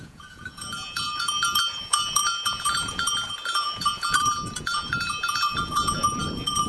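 Small bells on bird dogs' collars jingling again and again as English setters move about and are handled, with rough low noise under it.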